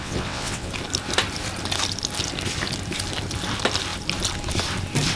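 Water poured from a metal kettle into wheat flour in a metal bowl while a hand mixes it into dough: a thin trickle with an irregular patter of small scratchy rustles from the hand working the flour.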